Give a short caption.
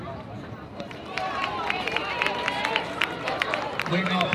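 Indistinct voices calling out at a baseball field between pitches.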